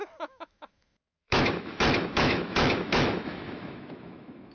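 Semi-automatic pistol fired five times in rapid succession, all within about two seconds, triggered with the off-hand finger through the trigger guard. The shots start about one and a half seconds in, and their echo dies away slowly afterwards.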